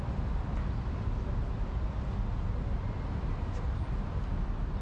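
Steady low rumble of street traffic, continuous and unbroken, with no distinct passing vehicle standing out.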